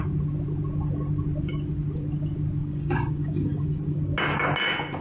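Spatula stirring chopped vegetables in a frying pan: light scrapes and clicks, then a cluster of loud ringing clinks about four and a half seconds in as it knocks against the pan, over a steady low hum.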